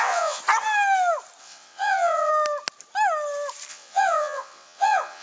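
Catahoula dog barking treed at a raccoon: a steady string of about six drawn-out barks, roughly one a second, each falling in pitch. The barking is the sign that the dog has the raccoon treed. A sharp click comes about two and a half seconds in.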